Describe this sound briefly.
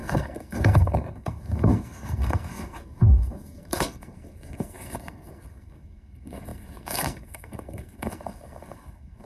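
A cardboard shipping box being opened and unpacked by hand.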